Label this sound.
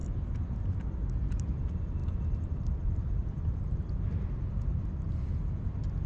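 kitten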